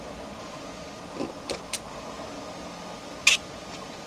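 A handful of short plastic clicks and scrapes from a small 3D-printed magnet insert tool being worked against a small printed part. The loudest is about three seconds in, and two more come close together near the end. A steady fan-like hum runs underneath.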